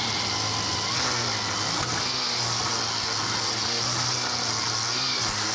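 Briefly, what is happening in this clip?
Toro 60-volt battery string trimmer running steadily, its spinning line hissing as it cuts grass and weeds off concrete patio pavers.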